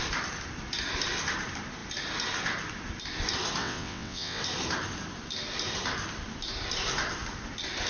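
LDT-YFFT-2000 automatic express envelope sealing and labeling machine running its cycle: a sharp clack a little more than once a second, with a hiss in between.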